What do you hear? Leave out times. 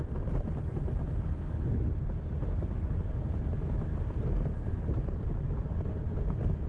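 Kymco's engine running steadily on the move, with wind noise on the microphone and tyre noise on a gravel road.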